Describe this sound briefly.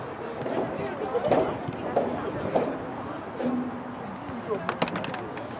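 Voices of players and spectators calling out during a soccer match.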